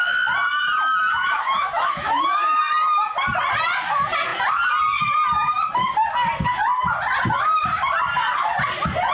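A group of women screaming and laughing over one another, with high-pitched shrieks throughout.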